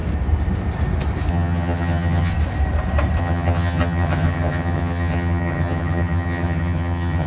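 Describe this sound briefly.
Electric ride-on panda rolling along a paved path: a steady low rumble from the wheels on the paving stones, with light clicks and a faint steady high whine.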